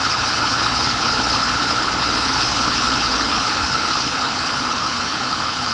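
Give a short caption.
Light aircraft's engine and propeller running steadily with wind rush, heard from the cockpit.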